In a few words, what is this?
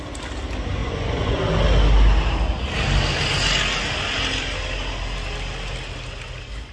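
rooster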